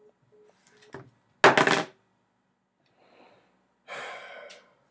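Three faint short beeps from a mobile phone, then a man's loud exasperated exhale about one and a half seconds in, and a long sigh into his hands near the end.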